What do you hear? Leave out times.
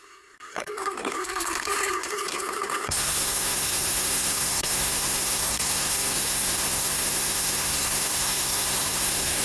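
Knocks and clatter of rubbish being cleared.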